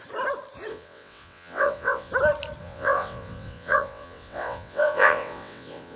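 Dogs barking: a string of short, fairly high barks in quick runs of two or three, starting about one and a half seconds in.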